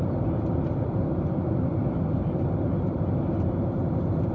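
Steady cabin noise of a Boeing 737 airliner in cruise: the even rush of engines and airflow heard from a window seat, deep and unbroken.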